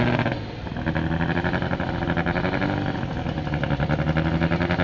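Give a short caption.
Drag-racing engines blipped in short rev bursts.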